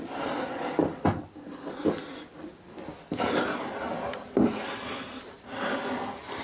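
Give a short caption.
Someone moving about a small stone room: scattered clicks and knocks from footsteps and handling, with rustling and breathing.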